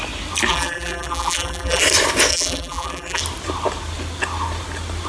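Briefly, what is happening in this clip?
Close-miked chewing and biting of rice and chicken eaten by hand, with frequent irregular wet mouth clicks and smacks.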